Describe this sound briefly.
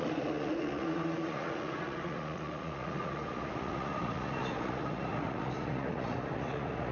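Class 345 Aventra electric trains pulling away on electric power, traction motors whining over the rumble of the wheels.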